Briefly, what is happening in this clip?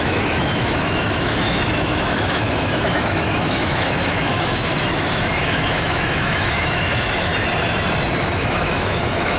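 Loud, steady rolling noise of a passing CSX double-stack intermodal freight train, its well cars of containers and trailers running on steel rails.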